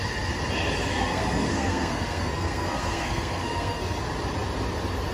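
Odakyu Line commuter train pulling out of the station and running off along the platform, a steady low rumble of wheels and motors.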